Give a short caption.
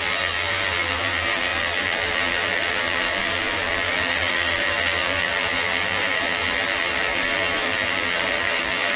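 Sawmill machinery running steadily: an even engine drone with a strong low hum.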